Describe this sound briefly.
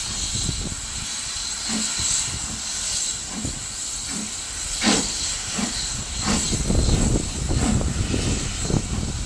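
Steam locomotive working a passenger train away, with a steady hiss of steam under slow, regular exhaust beats.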